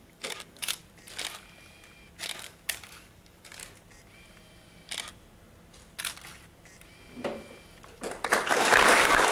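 Scattered camera shutter clicks, a dozen or so at irregular intervals, some in quick pairs. About eight seconds in, loud applause breaks out.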